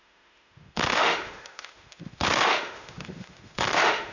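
Beretta 93R 9mm machine pistol firing in three-round burst mode: three bursts about a second and a half apart, each a sudden sharp report that dies away quickly.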